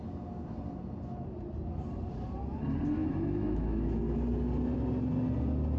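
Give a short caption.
Irisbus Citelis 18 articulated bus, Iveco Cursor 8 natural-gas engine with a Voith automatic gearbox, running with a whine that glides in pitch.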